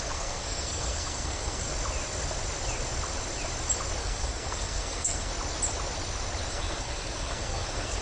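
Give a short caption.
Steady rushing and splashing of water cascading over rocks.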